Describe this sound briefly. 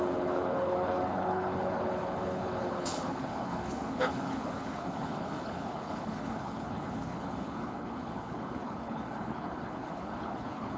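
Steady rush of road traffic, cars passing close by on the road.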